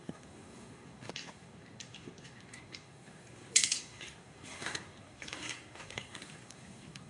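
Cat crunching dry kibble from a thin plastic tray, with faint scattered clicks and crackles of the plastic; the loudest crackle comes about three and a half seconds in.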